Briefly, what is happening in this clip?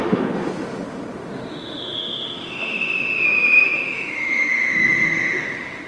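Fireworks display.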